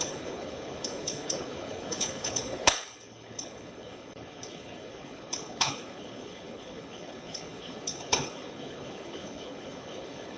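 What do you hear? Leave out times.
Computer mouse button clicking, single clicks and quick pairs at irregular intervals over a steady hiss.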